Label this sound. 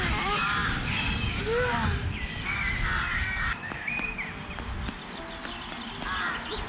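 crow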